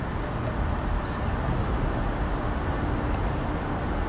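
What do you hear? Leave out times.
Steady outdoor street ambience: a low rumble of traffic, with a few faint high clicks.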